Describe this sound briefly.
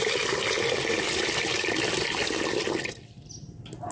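Water poured in a steady stream into a stainless steel pot of sugar, splashing as the pot fills.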